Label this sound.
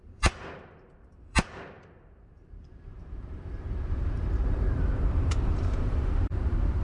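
pistol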